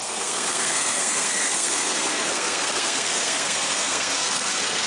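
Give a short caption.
American Flyer S-gauge Silver Flash model diesel train running on the layout track, its motor and wheels making a loud, steady rattling run.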